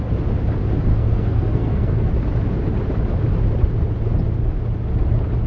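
Boat's motor running steadily with a constant low hum while under way, mixed with the rush of water and wind on the microphone.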